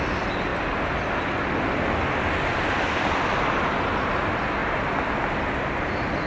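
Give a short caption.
A passing container ship, heard as a steady low rumble and hiss of engine and water.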